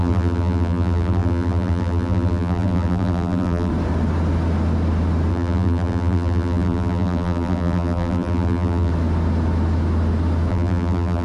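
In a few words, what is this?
propeller aircraft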